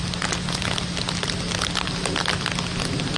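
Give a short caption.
Rain pattering, with a steady hiss and many scattered drips and ticks throughout. A steady low hum runs underneath.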